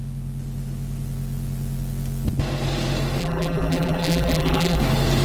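Steady electrical hum with its overtones and hiss from an old film soundtrack, with a click about two and a half seconds in after which the hiss grows louder.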